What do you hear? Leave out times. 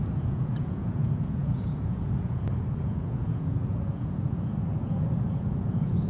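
Small shallow forest stream flowing, a steady low rush.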